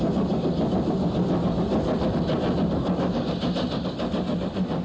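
Adams 4-4-2 Radial Tank steam locomotive working a train, its exhaust beats coming quickly and evenly, with a steady low hum underneath.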